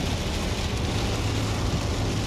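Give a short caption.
Steady rain drumming on the car mixed with tyre noise on a wet freeway and a low engine and road rumble, heard from inside the car's cabin.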